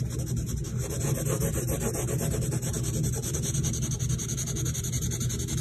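A blue coloured pencil shading on paper: faint, quick, even strokes of the pencil tip rubbing across the sheet.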